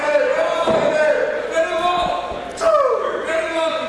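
A long drawn-out shout held on one pitch for nearly three seconds, falling away near the end. Two dull thumps come through it about one and two seconds in.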